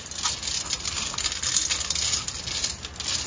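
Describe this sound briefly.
Dry cat kibble poured from a scoop onto a round metal tray, the pellets rattling on the metal.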